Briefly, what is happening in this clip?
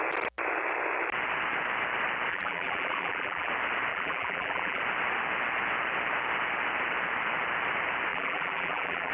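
Steady hiss and static of a shortwave receiver tuned to an empty 40-metre single-sideband channel, band noise heard through the narrow voice passband.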